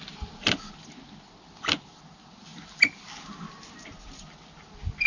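Four faint, sharp clicks, spread unevenly a second or more apart, as a KTM dirt bike's hydraulic handlebar lever is pulled and let go by hand.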